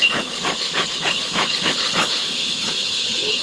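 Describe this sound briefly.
Bee smoker bellows being pumped.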